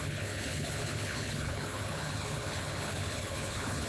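Handheld shower head running steadily, its spray held close against a small dog's wet coat in a bathtub, which keeps the spray quieter than an open stream.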